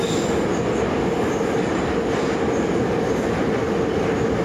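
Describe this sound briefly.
An Ezh3 metro train running at speed between stations, heard from inside the car: a loud, steady rumble with a held humming tone.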